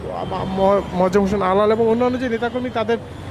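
Voices talking continuously over street traffic noise.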